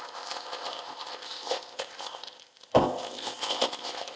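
Thin plastic carrier bag rustling and crinkling as it is handled, with a sudden knock about three seconds in.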